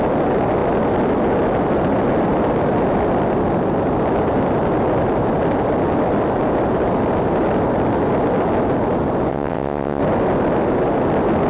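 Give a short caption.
Steady, loud rushing noise from a SkyCruise 2400 RC plane in flight, heard through its onboard camera. The noise is even and unbroken, without a clear pitched tone.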